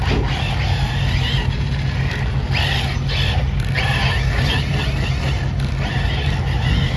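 Electric RC short course trucks running on a dirt track, their motors whining in swells as they accelerate and brake through the turns, over a steady low hum.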